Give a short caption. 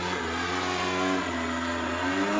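Single-cylinder two-stroke gas engine (DLE-35RA, 35cc) of an aerobatic RC airplane in flight.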